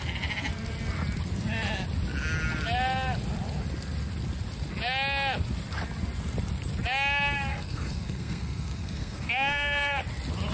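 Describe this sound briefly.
A mob of sheep on the move, several bleating in turn.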